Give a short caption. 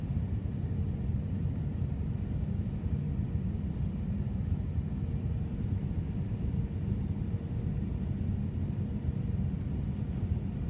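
Steady cabin noise inside an Airbus A319 on final approach: a low engine and airflow rumble heard from a window seat over the wing, with a faint steady hum above it.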